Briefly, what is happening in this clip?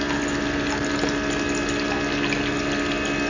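Water trickling and splashing as it spills from clay pot to clay pot down a small tabletop fountain and falls into a plastic tub, with a steady hum underneath.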